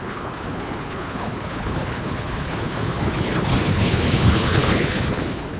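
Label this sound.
wind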